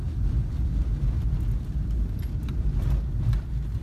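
A car driving, heard from inside the cabin: a steady low rumble of engine and tyres on the road.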